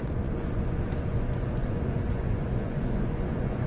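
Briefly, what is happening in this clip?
Steady cabin noise inside an Airbus A350-900 airliner descending toward landing: an even rumble of engines and airflow with faint steady hum tones.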